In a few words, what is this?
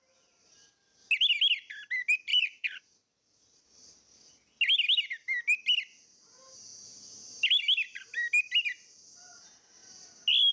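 thrush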